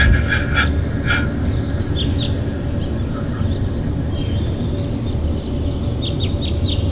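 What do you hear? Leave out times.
Outdoor ambience.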